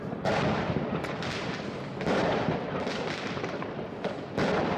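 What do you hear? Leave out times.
Many fireworks going off across a city at once: a steady rattle of small cracks and pops, with several louder bangs.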